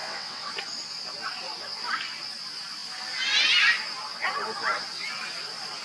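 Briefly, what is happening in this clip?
Steady high-pitched insect drone in forest.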